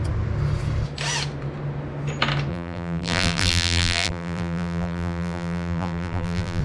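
Cordless Milwaukee drill run in one short burst of a little under a second, about three seconds in, driving a fastener on a disassembled two-stroke jetski engine. A steady low hum and a few small knocks of parts being handled are heard around it.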